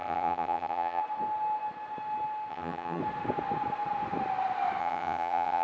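A siren winds up over about a second to a steady single tone and holds it, sagging slightly in pitch about two thirds of the way through.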